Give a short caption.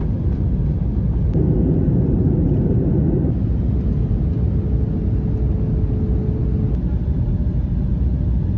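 Cabin noise of an Airbus A321neo during landing, heard from a passenger seat.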